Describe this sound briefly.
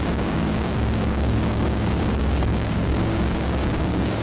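Loud, deep, steady rumble, heavy in the bass, with a few held low tones under it. The higher sounds drop away as it begins.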